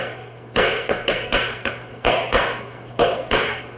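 Chalk writing on a chalkboard: about a dozen quick, irregular taps and short strokes of the chalk against the board.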